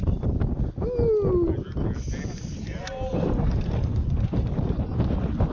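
Wind buffeting the camera microphone in a steady low rumble, with a few short voices talking over it.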